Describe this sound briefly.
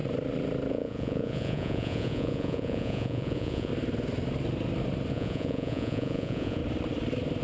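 KTM 350 EXC-F dirt bike's single-cylinder four-stroke engine being ridden off-road, revving up and down continuously as the throttle is worked.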